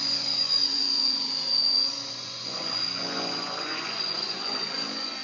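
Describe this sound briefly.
Mikado Logo 800 electric radio-controlled helicopter flying 3D aerobatics: rotor blade noise with a steady high whine. The rotor sound shifts in pitch and swells and fades repeatedly as the helicopter manoeuvres.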